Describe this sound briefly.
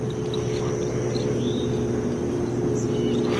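Steady chorus of insects, crickets or katydids.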